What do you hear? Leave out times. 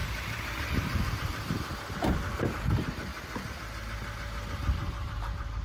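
A 6.6-litre Duramax V8 diesel idling steadily, with a handful of sharp knocks and thumps from truck doors and toolbox compartment lids being handled.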